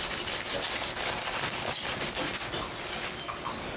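Light, irregular crackling and rustling of a crisp toasted-bread sandwich being handled and pressed on a cutting board, with one sharper tap near the end.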